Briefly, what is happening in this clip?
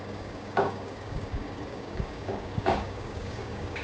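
Light knocks and clatter of a stirring stick and plastic tub being handled on a tabletop while slime is mixed.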